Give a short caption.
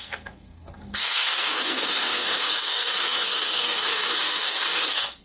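Compressed air let out of the shop air line: a short blast.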